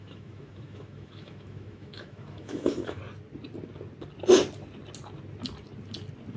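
Close-up mouth sounds of chewing soft, chewy laphing noodles: wet clicks and smacks, with louder smacks about two and a half seconds in and, loudest, about four and a half seconds in.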